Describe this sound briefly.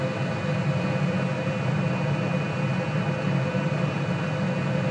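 Trane commercial rooftop HVAC unit running in heating mode, its fans and gas burners making a loud, steady drone with several steady hum tones in it.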